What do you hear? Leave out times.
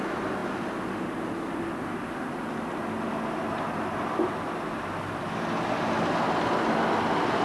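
Double-decker bus's diesel engine running as it moves off and drives past, with street traffic around it.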